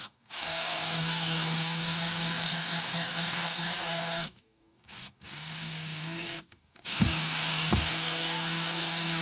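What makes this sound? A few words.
cordless drill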